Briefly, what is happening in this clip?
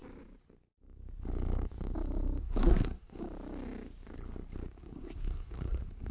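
Domestic cat purring contentedly, a low steady purr that swells and fades in slow waves with its breathing.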